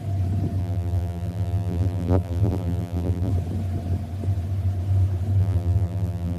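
Steady low rumble of a running motor, with a faint steady whine above it and a few brief rattling noises, one sharper one about two seconds in.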